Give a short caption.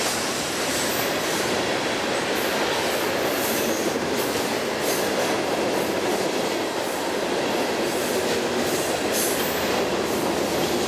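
Freight train of open-top hopper cars rolling past close by, a steady loud rumble of steel wheels on rail with short high-pitched wheel squeals now and then.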